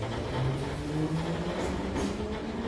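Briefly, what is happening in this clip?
Moscow metro train pulling away and running through the tunnel, heard from inside the car.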